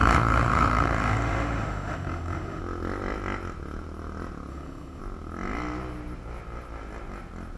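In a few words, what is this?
dirt bike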